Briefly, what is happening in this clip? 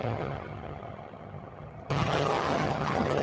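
Multiple launch rocket system firing rockets.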